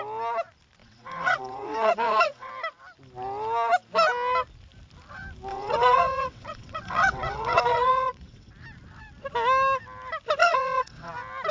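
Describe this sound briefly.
Goose calls imitating Canada geese: loud, close honks and clucks in quick runs with short gaps, calling to flocks working toward the decoys.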